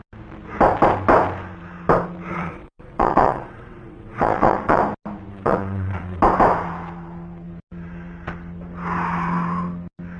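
A code tapped out as sharp, ringing metallic pings in quick groups of one, two and three strikes, over a steady low hum. Near the end comes a one-second hissing tone.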